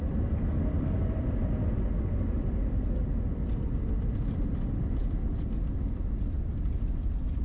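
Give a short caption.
Cabin noise of an Airbus A320neo landing and rolling out on the runway: a loud, steady rumble of the engines, airflow and wheels.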